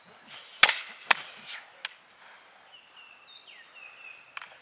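Fighting sticks striking hard in a full-contact bout: two sharp cracks about half a second apart a little under a second in, then a lighter strike about two seconds in and another near the end.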